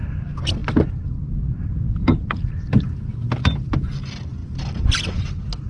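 Scattered sharp knocks and clicks, about a dozen, from gear and a landing net handle against a plastic fishing kayak, over a low steady rumble while the net is worked in the water beside the boat.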